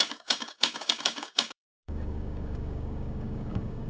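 A quick run of typewriter key clicks, about ten strokes in under two seconds. Then, after a brief gap, a steady low hum inside a car.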